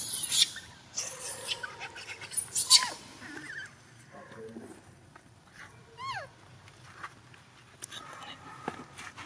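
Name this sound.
animal call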